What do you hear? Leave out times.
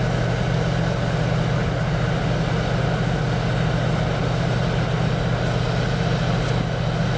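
Steady low engine drone that holds unchanged throughout.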